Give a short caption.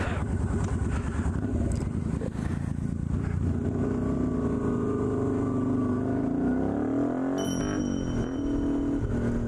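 Yamaha Virago 250 custom chopper's air-cooled V-twin engine running under way, fairly loud.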